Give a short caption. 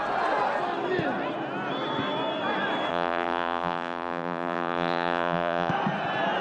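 Footballers shouting and calling to each other on the pitch, many voices overlapping, heard clearly because the stands are empty.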